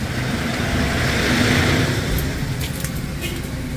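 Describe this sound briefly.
Old village rice mill's machinery running with a steady low hum.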